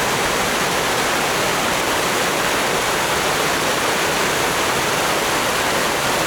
Next to small power plants, Stream
Zoom H4n + Rode NT4